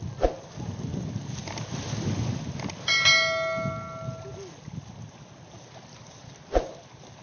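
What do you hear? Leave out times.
Small waves washing against shore rocks, with wind buffeting the microphone.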